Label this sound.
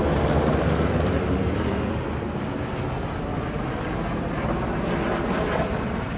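helicopter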